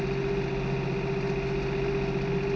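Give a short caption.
New Holland tractor's diesel engine running steadily under load while tilling, with a strong steady whine over the engine note.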